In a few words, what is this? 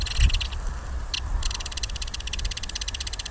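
frog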